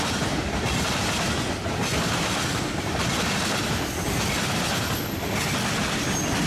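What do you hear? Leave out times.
Freight cars of a fast-moving mixed freight train, mostly tank cars and hoppers, rolling past with steel wheels clacking in a steady rhythm over the rail joints and the diamond crossing.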